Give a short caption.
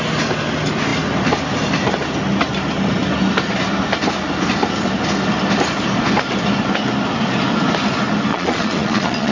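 Passenger express train rolling past close by, its ZCU-20-hauled coaches making a steady rumble as the wheels click over rail joints.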